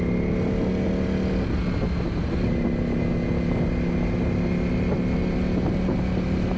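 Motorcycle engine running at a steady cruise, with wind rushing over the helmet-mounted microphone. The engine note drops out briefly about a second in, then settles again at a slightly lower pitch.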